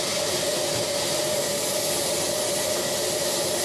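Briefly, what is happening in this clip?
Dental suction running steadily.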